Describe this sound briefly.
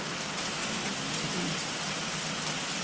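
Heavy rain pouring down steadily on forest trees, a constant even hiss that neither builds nor fades.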